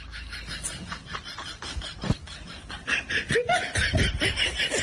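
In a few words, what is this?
laughter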